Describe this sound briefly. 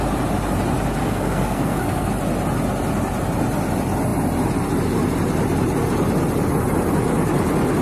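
Balkar 7500 Crop Star track combine harvester running, its Ashok Leyland four-cylinder 76 hp non-turbo diesel engine making a steady low rumble with the machine's running gear.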